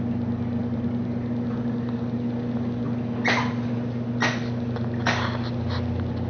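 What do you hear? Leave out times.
Steady electrical hum from reef aquarium equipment such as pumps.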